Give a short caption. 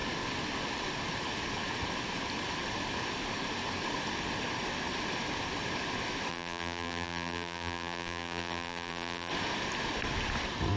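Steady rush of a shallow rocky creek running over riffles.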